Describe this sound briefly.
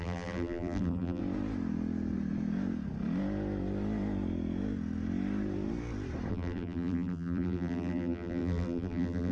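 Kawasaki 250cc dirt bike engine being ridden hard, its revs rising and falling over and over through the throttle and gear changes, heard from the rider's helmet with wind noise.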